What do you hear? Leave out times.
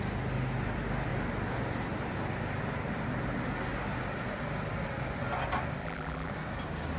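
Steady low rumble of street background noise, with a few light metal clinks of a ladle against small soup pots.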